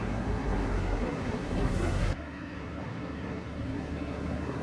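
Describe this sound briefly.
Low, steady background rumble.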